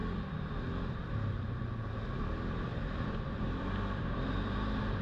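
Polaris Sportsman ATV engine running steadily under way on a dirt track, its pitch wavering slightly with the throttle, over a steady noise of tyres and wind.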